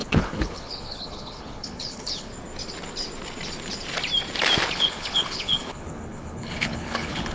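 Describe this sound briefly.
Guavas being picked by hand.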